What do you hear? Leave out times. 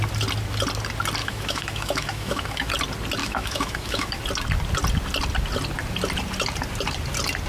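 Dog lapping water from a plastic watering can, muzzle in the filler opening: a fast, uneven run of wet laps and clicks.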